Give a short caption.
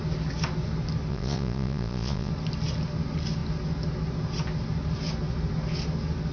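Metal kitchen tongs handling soaked, softened dried chiles in their soaking water, making faint light clicks and wet squishes over a steady low hum.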